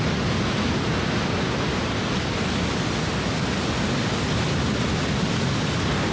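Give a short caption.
Small lake waves breaking and washing up a sandy beach: a steady rush of surf.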